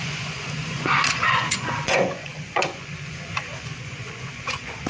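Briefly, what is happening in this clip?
Metal clicks and clinks of a wrench and screwdriver on the rocker-arm adjusting screws and lock nuts of a Mitsubishi 4G13 engine, during a valve clearance adjustment.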